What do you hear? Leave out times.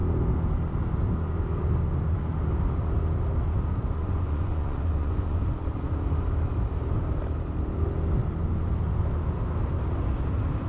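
Honda Zoomer-X scooter's single-cylinder engine running while riding in traffic, its pitch shifting a little with the throttle, over steady road noise.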